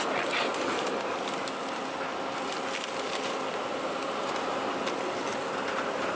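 A white plastic shopping bag rustling and crinkling, with short clicks, as a dog leash is tied to a chain-link fence. Beneath it runs a steady hum of street noise.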